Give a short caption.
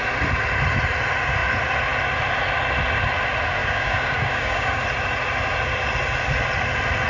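Diesel engine of a T-150K wheeled tractor running steadily under load while pulling a cultivator, growing gradually louder as it approaches.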